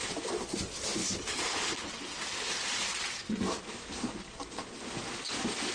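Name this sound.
packaging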